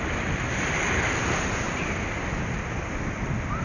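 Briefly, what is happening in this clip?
Rough surf crashing and washing over rocky shoreline.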